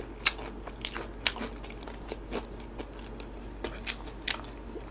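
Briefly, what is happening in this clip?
Biting and chewing crispy fried chicken coated in cheese seasoning: repeated sharp crunches of the crust.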